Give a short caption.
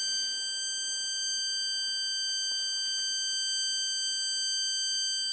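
555 timer astable oscillator's rectangle-wave output on a small speaker: a steady high-pitched buzzing tone rich in overtones.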